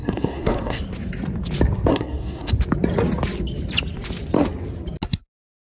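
Tennis rally on a hard court: sharp pops of the ball coming off racket strings and bouncing, a few seconds apart, with shuffling footsteps between them. The sound cuts off abruptly into silence near the end.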